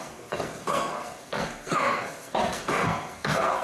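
A man throwing elbow strikes into the air while stepping in, with a sharp puff of breath and a shuffle of feet on each strike: about eight short, sharp sounds that fall in quick pairs about a second apart.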